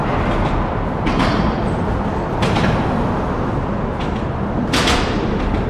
Downtown Chicago, River bridge under lakeshore, cars, loud, industrial
Illinois, United States of America